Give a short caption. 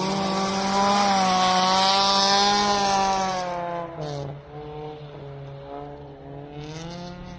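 Rally car engine revving hard as it passes.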